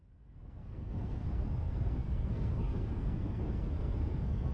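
Steady rush of wind and road noise from a moving vehicle, swelling about a second in and then holding.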